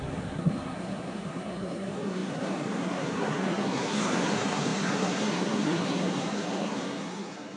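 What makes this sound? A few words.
flowing water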